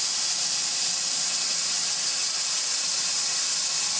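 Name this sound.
bandsaw mill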